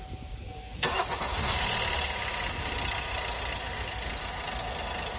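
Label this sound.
diesel engine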